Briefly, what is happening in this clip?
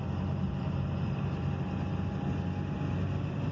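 Steady engine and road rumble of a truck being driven, heard from inside the cab.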